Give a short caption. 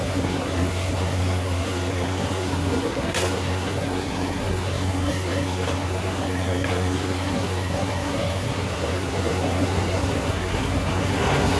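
Steady machine hum, like a fan or air conditioner running, made of several fixed tones.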